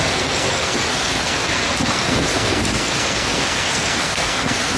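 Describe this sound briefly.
Steady rain under three rolls of thunder.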